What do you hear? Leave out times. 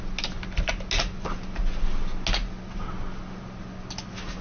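Typing on a computer keyboard.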